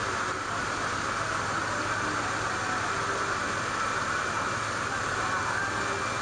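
Decorated trucks' diesel engines with manifold-split (mani-wari) exhausts running at idle together, a loud steady rumble with a hissy edge and no revving.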